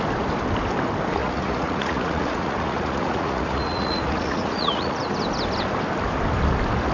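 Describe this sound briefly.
Steady rush of flowing stream water.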